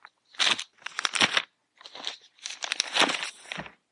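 Plastic poly mailer bags crinkling and crackling as they are handled and stacked, in four short bursts.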